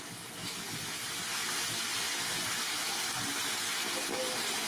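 A steady rushing hiss that swells over the first two seconds and then holds, with a brief faint knock about four seconds in.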